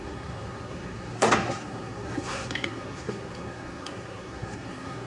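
Handling noise from a metal cheese-wedge bracket with bolts fitted being turned over in the hands: one short, louder scrape about one and a half seconds in, then a few light clicks, over a low steady background hiss.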